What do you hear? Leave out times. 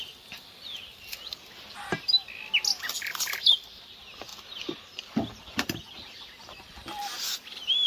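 Small birds chirping and twittering, including a quick run of repeated notes. Among them are scattered crinkles and rustles of plastic cling film being pulled off its roll and stretched over a bowl.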